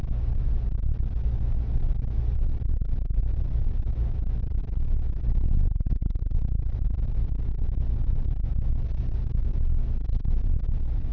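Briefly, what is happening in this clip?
Loud, steady low rumble of a city bus on the move, heard from on board.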